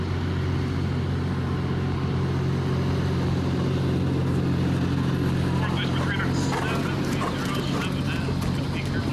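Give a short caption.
A steady low motor hum runs throughout, with faint, indistinct voices over it.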